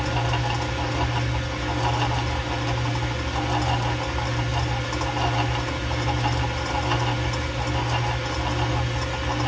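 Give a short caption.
Metal lathe running steadily, its motor and gears humming with the workpiece spinning against the cutting tool.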